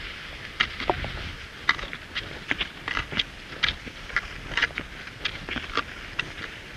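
Cross-country skis and poles working on snow: short crisp crunches two or three a second over a soft hiss.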